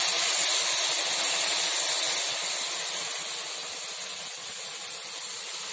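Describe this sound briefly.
Water poured into a hot kadai with a little frying oil left in it, hissing loudly as it flashes into steam.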